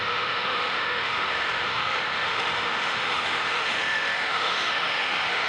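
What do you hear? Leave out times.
Model train running past.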